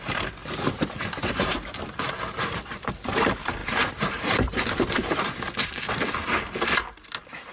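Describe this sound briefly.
Irregular plastic clicks, knocks and rustling as a car's headliner and roof trim are worked loose by hand.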